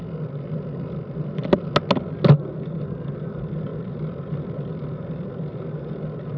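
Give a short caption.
Steady low rumble of a road bike climbing slowly: tyre and wind noise on the road.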